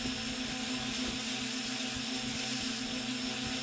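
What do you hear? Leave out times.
A multirotor drone's electric motors and propellers humming steadily in flight, heard close up from a camera on the craft, a constant tone with several overtones.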